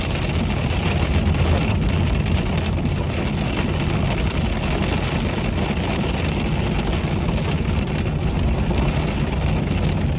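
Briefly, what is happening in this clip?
Steady car cabin noise while driving in the rain: engine and tyre rumble on a wet road, with rain hitting the windscreen.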